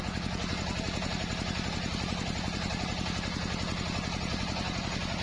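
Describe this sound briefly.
Homemade engine-driven circular saw bench running and ripping a hardwood log lengthwise: the engine's steady drone under the noise of the blade cutting.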